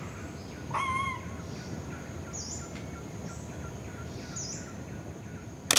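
Forest wildlife ambience: one short wavering pitched call about a second in, then three short high chirps spaced about a second apart, over a faint steady high hiss.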